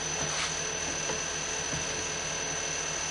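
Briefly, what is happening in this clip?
Small milling machine running steadily, its spindle turning an edge finder against the corner of a brass workpiece.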